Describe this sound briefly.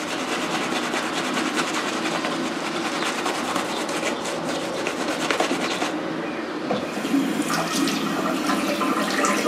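Shaving brush swirling shaving-cream lather over a bearded cheek and chin: a steady, quiet, wet brushing and rubbing.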